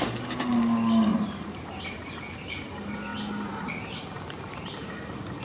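A low, drawn-out animal call, like cattle lowing, about half a second in, and a shorter, fainter one near the middle, over faint high chirps that repeat every half second or so.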